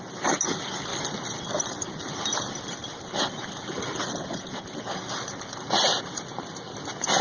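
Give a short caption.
Dachshunds digging into a mole hole, paws scrabbling through soil and dry pine straw in irregular scratches and rustles, with heads pushed into the hole.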